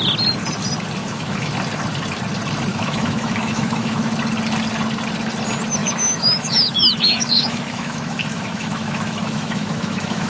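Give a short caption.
Birds chirping in short clusters of high calls a few times, over a steady noise of running water.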